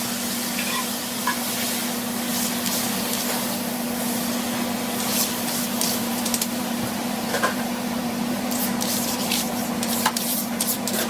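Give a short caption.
Warm rinse water sizzling and bubbling on a hot flat-top grill plate, with a squeegee and scrub pad scraping and clicking across the steel.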